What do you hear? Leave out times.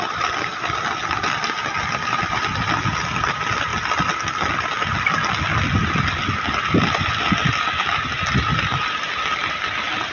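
Steady rushing noise of floodwater spreading over flooded fields and a road.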